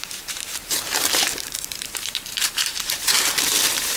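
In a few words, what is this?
plastic bag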